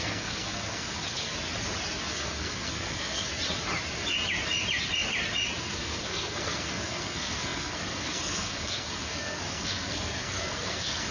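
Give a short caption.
Steady rain, an even hiss with scattered ticks of single drops.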